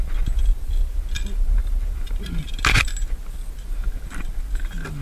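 Fishing gear being handled on a kayak, a landing net and rod: small rattles and clicks over a steady low rumble, with one sharp knock about three seconds in.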